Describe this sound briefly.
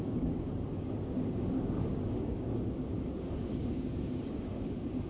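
Steady low rumble of rushing air, even in level throughout.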